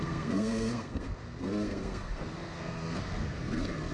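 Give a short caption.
2011 Yamaha YZ250 two-stroke dirt bike engine under way, its pitch rising and falling over and over as the throttle is opened and closed and the gears change.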